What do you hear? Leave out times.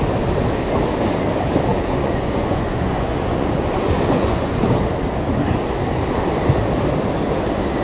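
Ocean surf breaking and washing over rocks, with wind buffeting the microphone; it grows louder.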